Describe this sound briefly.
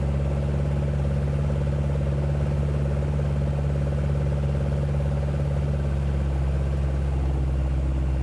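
Toyota AE86's 20-valve (5-valve-per-cylinder) 4A-GE engine idling steadily with the air conditioning running during a test of the repaired system.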